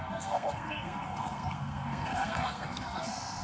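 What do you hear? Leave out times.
Distant shouts and calls from players on a grass football field, over a steady low rumble.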